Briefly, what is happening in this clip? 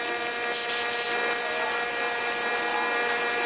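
Gravity-feed spray gun hissing in short bursts as it lays on 2K automotive primer, over a steady hum.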